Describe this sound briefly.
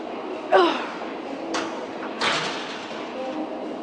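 A woman's effort grunts during barbell hip-thrust reps.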